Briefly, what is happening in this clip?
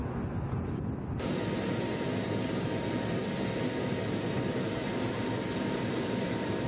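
Steady, loud engine and airflow noise heard from inside a military transport aircraft's cargo hold, with a few steady tones running through it.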